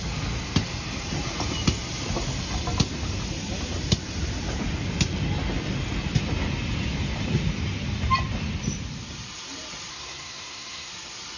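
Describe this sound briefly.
GWR small prairie tank engine 5526 in steam at close range.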